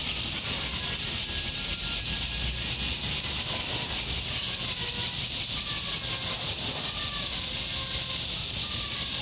榕堤, Tamsui District 新北市 - Cicadas cry
Hot Weather, Cicadas cry
Zoom H2n MS+XY
New Taipei City, Taiwan, 17 July 2015, ~11:00